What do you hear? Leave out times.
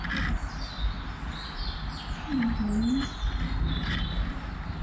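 Wild birds chirping and calling in short scattered notes, with a few harsher calls, over a steady low rumble.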